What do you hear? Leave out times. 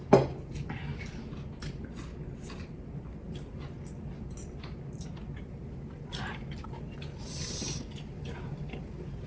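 Metal forks scraping and clinking on ceramic dinner plates during eating, with scattered light clicks and a few louder knocks.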